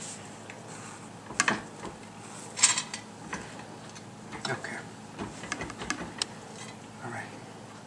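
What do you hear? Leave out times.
Irregular light clicks, knocks and clinks of hard parts being handled and set against each other as a mounting plate is fitted onto a radar mount.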